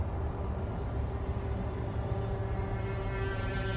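Dark, droning film-score underscore: a steady deep hum with held tones layered above it, growing fuller toward the end.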